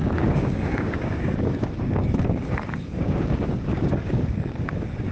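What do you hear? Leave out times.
Mountain bike ridden over a dirt trail: tyre noise and the bike rattling over rough ground, with heavy wind noise on the microphone.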